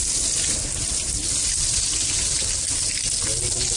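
Water spraying from a garden hose onto an elephant's hide, a steady hiss of spray and splashing water.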